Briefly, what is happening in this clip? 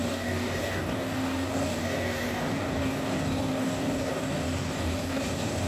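CBI 6400T tracked horizontal grinder with its Cat 3412E diesel engine running hard while grinding wood into chips: a loud, steady machine roar whose engine note wavers slightly as it takes load.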